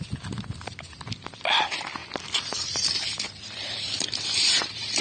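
Footsteps on sandy, gravelly ground, with many small clicks. There are two louder scraping crunches, one about one and a half seconds in and one near the end.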